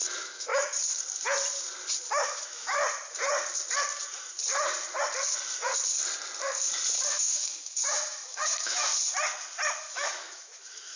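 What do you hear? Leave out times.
A pack of scent hounds baying on wild boar, many short barks overlapping in a rapid, unbroken chorus.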